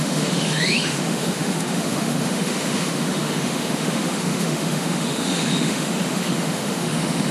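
Steady low outdoor background noise, with a bird's quick sweeping two-note call about half a second in and a few faint high chirps later.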